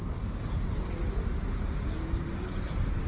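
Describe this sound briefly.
Street ambience.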